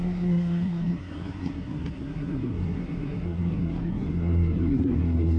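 Model diesel locomotive and freight train running along the layout track, a steady low mechanical hum that grows louder in the last second or so.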